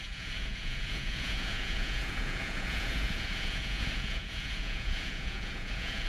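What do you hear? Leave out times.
Skis carving on packed snow, the hiss of the edges swelling and easing turn by turn, under a steady rumble of wind on the camera's microphone.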